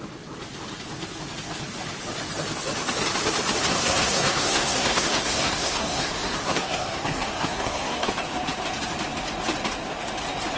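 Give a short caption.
A narrow-gauge steam locomotive and its carriages pass by working under smoke, with steam hissing and the wheels clicking over the rail joints.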